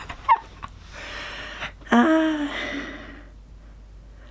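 A person's breathy exhale that turns into a short voiced sigh about two seconds in, then fades out.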